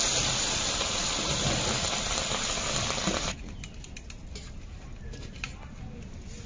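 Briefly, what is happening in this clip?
Radish and brinjal sizzling in oil in an iron wok over a wood fire.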